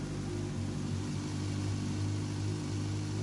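Suzuki GSX-S1000's inline-four engine idling steadily just after starting, with its throttle position sensor newly adjusted to cure stalling.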